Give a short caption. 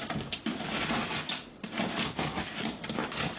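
Box cutter sawing through corrugated cardboard: a quick, irregular run of short scraping strokes.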